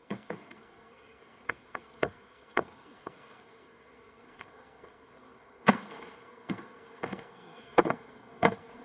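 Honey bees buzzing in a steady hum around an opened nuc, stirred up. About a dozen sharp knocks from the plastic nuc lid being banged against the hive boxes to shake bees off, the loudest about six and eight seconds in.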